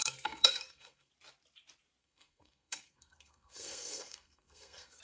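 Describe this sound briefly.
Close-up eating sounds: a metal spoon and chopsticks clinking and scraping against a glass bowl of noodle soup, with several short noisy bursts from slurping and chewing noodles and raw vegetables.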